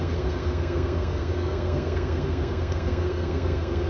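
Steady low machine hum with no other sound standing out.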